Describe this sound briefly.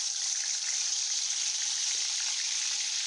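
Turmeric-coated elephant foot yam cubes deep-frying in hot oil in a steel kadai.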